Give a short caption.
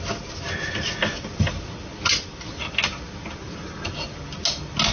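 Screwdriver and fingers working on a power switch and its screws on an amplifier's metal chassis: scattered small clicks and scraping, metal on metal.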